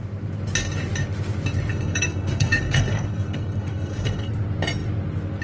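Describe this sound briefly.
Air fryer's stainless-steel wire mesh rack clinking against a ceramic plate as chips are tipped off it: several sharp clinks that ring briefly, over a low steady hum.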